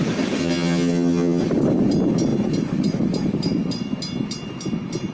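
Freight train tank cars rumbling past on the rails, the sound fading as the end of the train goes by. Meanwhile a grade-crossing warning bell rings about three times a second and stands out more clearly as the rumble dies away.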